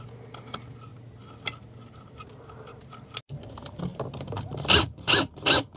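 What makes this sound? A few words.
cordless drill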